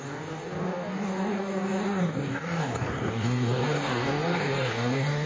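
Škoda Fabia Rally2 evo rally car's turbocharged four-cylinder engine approaching hard on a gravel stage. The revs rise and fall several times as the driver works the throttle and gears through the corners, and the car grows louder as it nears.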